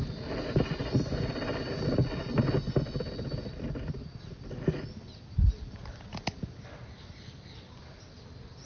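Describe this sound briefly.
Handling noise from the phone that is filming.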